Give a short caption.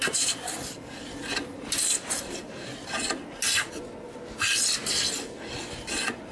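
Hand plane shaving the edge of a hard curly pecan slab: a run of short hissing strokes.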